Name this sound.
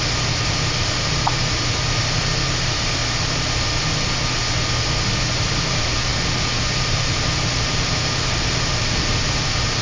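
room tone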